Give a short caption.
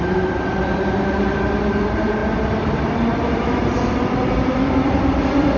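Tangara electric train departing, its traction whine rising steadily in pitch as it accelerates, over a rumble of wheels and cars that grows louder as the train passes.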